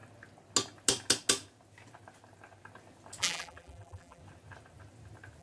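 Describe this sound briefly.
Chicken and vegetable stew simmering in an open aluminium pressure cooker.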